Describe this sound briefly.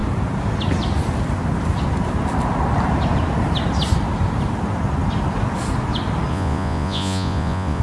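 Birds chirping over a steady outdoor background.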